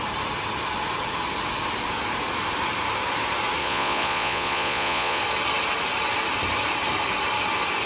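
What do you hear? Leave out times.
Homemade band sawmill's blade running through a large mahogany log: a steady, loud hiss and whine of the saw in the wood.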